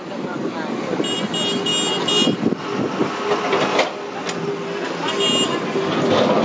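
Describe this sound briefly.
Steady road traffic with vehicle horns sounding repeatedly.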